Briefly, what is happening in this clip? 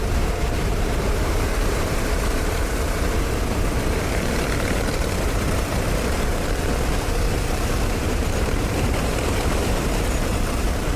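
Honda XL 600 single-cylinder four-stroke motorcycle engine heard from the rider's seat under way, with heavy wind noise on the microphone.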